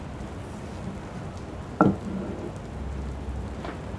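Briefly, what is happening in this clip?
Steady rain falling, an even hiss.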